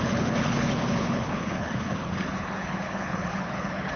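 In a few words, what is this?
car engine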